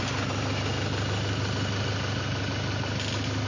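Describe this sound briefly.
A vehicle engine running steadily at idle.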